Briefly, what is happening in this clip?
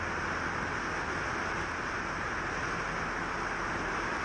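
Vans RV-6 light aircraft in cruise: engine and propeller running steadily under loud rushing slipstream wind.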